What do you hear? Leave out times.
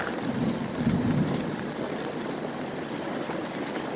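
Heavy rain pouring steadily, with wind gusts.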